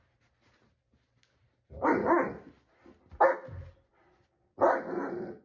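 A Great Dane barking up at a cat: four barks about a second apart, starting about one and a half seconds in.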